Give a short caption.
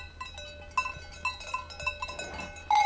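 Bells on grazing livestock clanking irregularly, several bells at different pitches ringing over one another.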